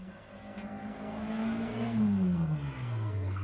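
Rally car engine at full throttle on a special stage, revs climbing to a peak about two seconds in, then dropping sharply as the car slows, and settling to a low steady note near the end.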